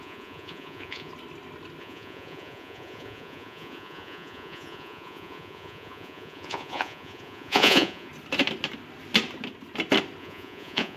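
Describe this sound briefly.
A steady low background hum with a single sharp knock now and then.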